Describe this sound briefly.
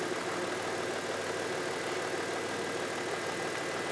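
2000 Audi A6's 2.8-litre V6 engine running steadily.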